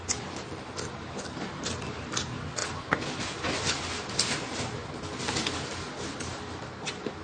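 Irregular crinkles and small clicks of a paper food wrapper as fingers scoop and press rice on it, sounding many times in short, uneven bursts.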